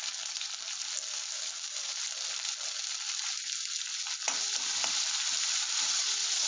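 Chopped carrot, beans and green chilli sizzling in hot oil in an iron kadai, stirred with a steel slotted spoon that scrapes the pan. The sizzle gets louder about four seconds in, with a few clicks of the spoon against the pan.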